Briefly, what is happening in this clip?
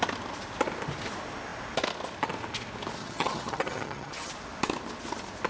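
A frontenis rally: the rubber ball cracks sharply and irregularly off racket strings, the front wall and the floor in a walled fronton court.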